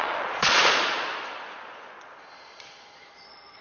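Two shotgun shots in quick succession, about half a second apart, the second louder, its report dying away slowly through the woods over a second or so.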